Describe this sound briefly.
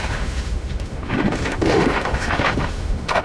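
A net's haul of catch and debris being scraped and picked through on a boat's wet deck.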